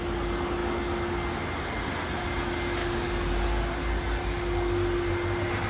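Steady vehicle hum: one constant mid-pitched tone over a low rumble and hiss.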